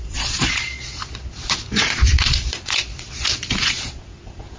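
Paper rustling and crinkling as the pages of a Bible are handled, a run of short crackles that stops about four seconds in.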